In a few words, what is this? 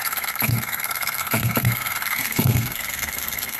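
model engine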